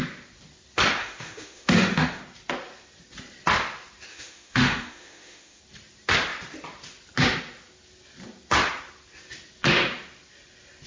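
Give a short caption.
Workout reps with gym equipment.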